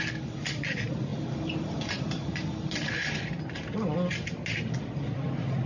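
Irregular light metallic clinks and clatter, about a dozen sharp strikes with a brief ring, from tools and aluminium plate being handled, over a steady low hum.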